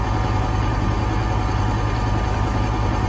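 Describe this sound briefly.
Beko WTK104121A washing machine running in its final spin stage.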